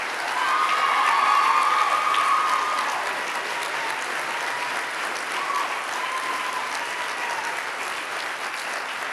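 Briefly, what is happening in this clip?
Audience applauding steadily for a long stretch.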